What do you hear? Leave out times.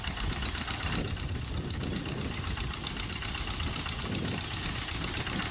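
Two-wheel hand tractor's single-cylinder diesel engine running steadily with a rapid, even knocking beat while it pulls a plough through dry field soil.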